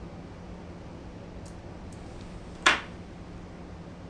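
A single sharp snip of fine scissors about three seconds in, cutting the excess turkey-tail wing-case material at the head of a fly. It comes over a faint steady low hum, with a few tiny ticks just before it.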